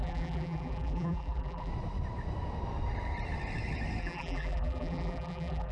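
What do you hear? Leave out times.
Electric go-kart motor whining under way, its pitch drifting up and down with speed, over a steady rumble from the kart on the track.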